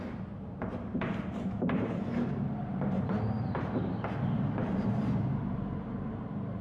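Chalk writing on a blackboard: a run of short taps and scrapes as the figures are chalked, over a steady low hum.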